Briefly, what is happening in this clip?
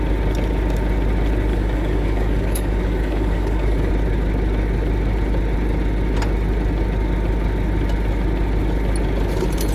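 Massey Ferguson 3070 tractor's diesel engine idling steadily at the winch.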